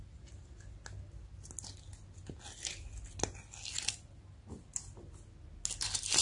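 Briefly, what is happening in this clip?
Hands squeezing, pressing and poking glossy slime loaded with sequins, beads and foam pieces in a glass tray: irregular short squishes and clicks with quiet gaps between them, the louder ones when a lump of green slime is squeezed and pressed in.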